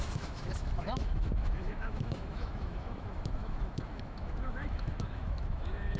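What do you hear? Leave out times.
Footballs being kicked during a passing drill: sharp, irregular thuds of boots striking the ball, over a steady low rumble, with players' voices calling in the distance.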